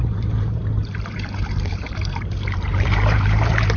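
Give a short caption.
Water trickling and splashing.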